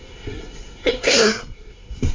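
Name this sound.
sneeze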